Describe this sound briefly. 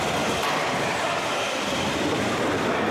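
Featherweight combat robots running in the arena: a steady, loud, rattling mechanical noise from their motors.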